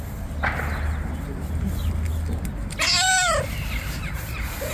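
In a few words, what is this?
cat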